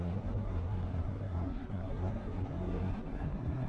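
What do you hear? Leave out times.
Motorcycle riding on the highway: a steady low engine drone under wind rush on the mic.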